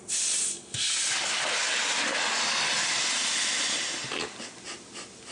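Capped glass bottle of infected, over-carbonated homebrew milk stout being opened: a short loud hiss of escaping gas, then a longer hissing rush of foam gushing out of the neck for about three seconds that fades away. This is a gusher, which the brewer blames on a wild-yeast infection.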